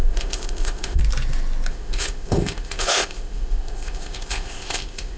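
Trading-card pack wrapper being torn open and crinkled: a run of crackles and rips, loudest about two and a half seconds in.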